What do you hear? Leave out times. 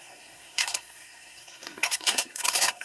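Plastic refrigerator trays and ice-cube trays knocking and clattering as they are handled and set down on a stainless-steel sink and counter: a few separate sharp knocks.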